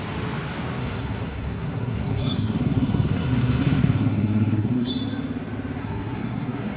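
Engine of a passing motor vehicle, a steady low hum that grows louder to about halfway and then fades away.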